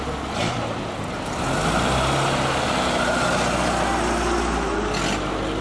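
Vintage 1920s open touring car's engine pulling away close by, its pitch rising as it accelerates past, with another vintage car's engine running behind it.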